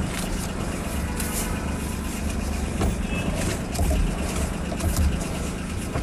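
Maruti Suzuki Alto 800's three-cylinder petrol engine idling, heard from inside the cabin as a steady low hum. A few soft knocks come from about two and a half seconds in as the steering wheel is swung back and forth on the freshly repaired electric power steering.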